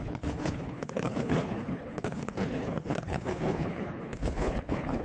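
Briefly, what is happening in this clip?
Daytime fireworks display: aerial shells bursting in dense, rapid volleys of bangs and crackle. The volleys come in several waves that build and die away.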